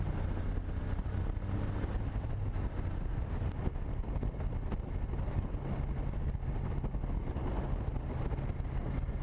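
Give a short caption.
Moto Guzzi Griso 8V SE's air-cooled V-twin engine running under way at road speed, heard from on the bike, with wind noise over it. The engine note steps up and down a few times as the throttle changes.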